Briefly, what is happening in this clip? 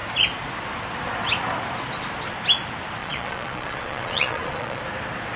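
Small birds chirping now and then.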